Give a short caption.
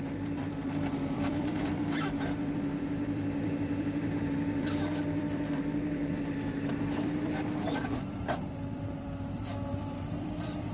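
Diesel engine of a JCB 3DX backhoe loader running while digging and loading soil.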